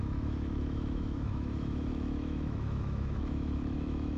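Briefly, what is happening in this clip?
Dual-sport motorcycle engine running under way, its revs rising and falling.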